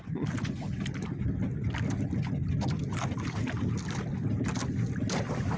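Low, steady rumble of a small fishing boat at sea, with scattered light clicks and knocks from handline fishing gear being handled on board.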